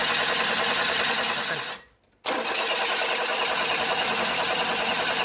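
Mitsubishi Minicab engine running steadily on its newly fitted fuel pump, with fuel pressure up over 40 psi. The sound cuts out completely for about half a second a little past the middle, then carries on unchanged.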